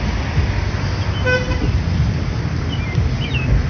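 Outdoor street background with a steady low rumble, a single short horn toot about one and a half seconds in, and a few faint high chirps near the end.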